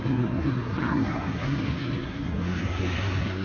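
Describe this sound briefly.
Several racing runabout jet skis running hard, their engine pitches rising and falling as they race, with wind noise and choppy water over them.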